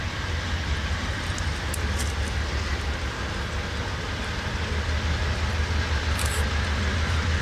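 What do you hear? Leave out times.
Diesel locomotives approaching under power at the head of a freight train: a deep, steady engine rumble that builds as they draw nearer, with a few brief sharp ticks.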